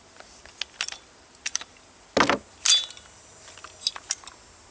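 Metallic clicks and clacks of an AR-15 with a CMMG .22LR conversion kit as its action is worked by hand to clear a stoppage after a dud round. A single sharp clack comes about halfway through, among lighter clicks.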